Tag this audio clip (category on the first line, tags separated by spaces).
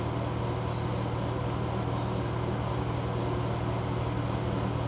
Sound effects > Objects / House appliances
calefactor household pinknoise quietBarcelona space-heater spaceheater